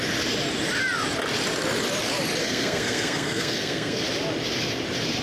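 Electric RC late model cars with 17.5-turn brushless motors running on a clay oval, heard as a steady haze of motor and tyre noise. A brief falling chirp comes about half a second in, and a single sharp click about a second in.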